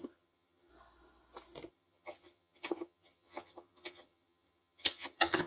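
Small craft scissors snipping a sheet of adhesive foam dimensionals: a run of short, sharp snips about every half second, with a louder cluster of clicks near the end.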